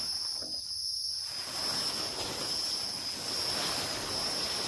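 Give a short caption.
Forest insects chirring steadily.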